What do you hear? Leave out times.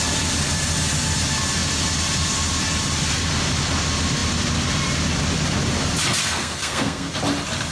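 Sawmill machinery running steadily: a deep motor hum under a continuous hiss.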